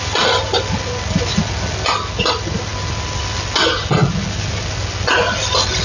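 Badminton rally: rackets striking a shuttlecock in a series of about eight sharp, short hits, coming roughly in pairs about every one and a half seconds.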